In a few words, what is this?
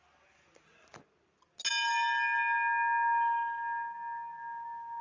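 temple bell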